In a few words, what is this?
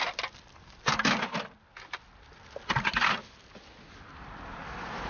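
litter grabber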